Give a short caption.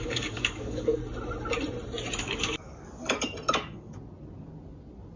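Pot of spicy stew bubbling under a glass lid, a dense crackle of rapid small pops.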